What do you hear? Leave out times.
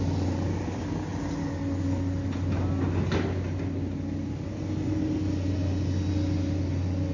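JCB tracked excavator's diesel engine running steadily under load while it swings and works its boom, the pitch shifting slightly as the hydraulics take up the work.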